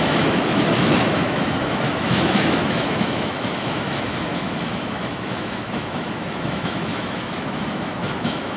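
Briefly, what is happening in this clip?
Freight train of loaded container flatcars rolling past, its wheels clicking over the rail joints in a steady clickety-clack.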